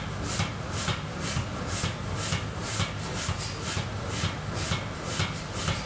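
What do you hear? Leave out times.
Large power hammer forging a red-hot steel bar.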